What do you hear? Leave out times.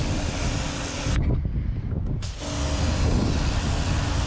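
Pressure washer spraying a jet of water onto a boat's deck, with a steady hiss of spray over the hum of the washer's pump.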